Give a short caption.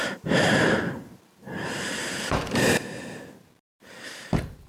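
A person breathing audibly, a run of about ten slow, airy breaths in and out.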